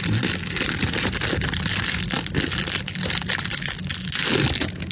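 Clear plastic packaging bag crinkling and rustling in the hands as a mini hand drill is unwrapped from it; the crackling stops near the end.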